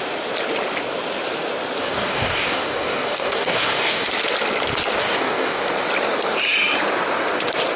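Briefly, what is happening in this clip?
Shallow river water running steadily, with a few faint clicks and knocks of handling.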